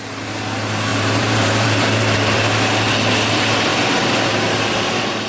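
A road vehicle passing close by, its engine hum and tyre noise swelling over about two seconds and then slowly fading away.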